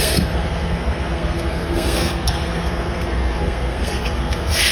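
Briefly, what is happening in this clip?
A knife cutting leather along a metal ruler and the ruler shifted on a plastic cutting mat.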